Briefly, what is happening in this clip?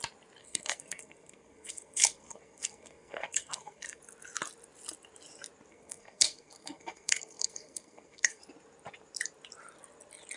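Close-miked eating.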